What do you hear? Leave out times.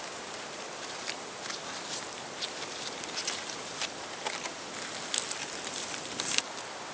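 Thin cord being wrapped and pulled tight to lash a wooden pole to a tree trunk: a scatter of small scratchy clicks and rubs over faint outdoor hiss.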